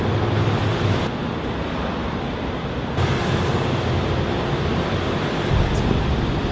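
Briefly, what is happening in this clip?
Loud, steady rumble of a large vehicle or heavy traffic running.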